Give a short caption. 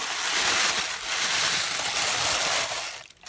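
Tissue paper crinkling and rustling as hands unfold it from a cardboard box.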